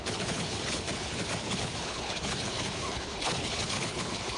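A continuous barrage of festival fireworks: rapid, overlapping explosions from shells launching and bursting, with no pause.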